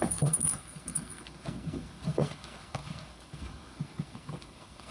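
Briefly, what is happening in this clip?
Ferret scampering and pouncing on carpet at a feather teaser toy: soft, uneven thumps of its paws and body.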